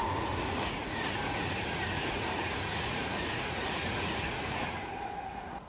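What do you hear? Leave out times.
Class 390 Pendolino electric train running through the station at speed.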